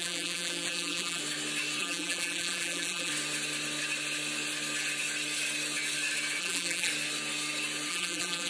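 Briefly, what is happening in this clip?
Electric turmeric grinding machine running steadily while it grinds dried turmeric: a continuous motor hum under a dense, even grinding noise.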